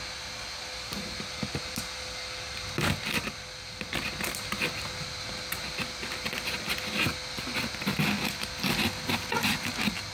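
A pointed tool scratching and piercing plastic packing tape on a cardboard box, making irregular short crackles and scrapes that grow busier near the end. There is one sharp knock about two and a half seconds in.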